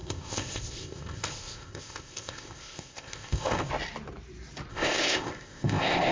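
Light handling sounds of paper money and papers: a few sharp clicks early, then short bursts of rustling near the end.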